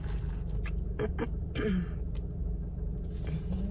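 A person clears their throat once, about two seconds in, just after a few small clicks, over a steady low background hum.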